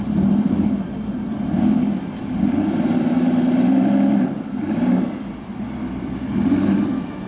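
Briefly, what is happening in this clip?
Aston Martin Rapide's V12 engine running as the car rolls slowly past.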